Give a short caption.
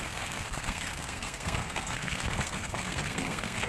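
Steady hissing wash of wind and splashing sea water around a tuna fishing boat, with a few small knocks.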